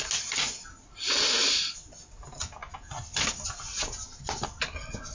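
Soft rustles and sharp clicks of a paperback book's pages being handled, with a louder hiss lasting under a second about one and a half seconds in.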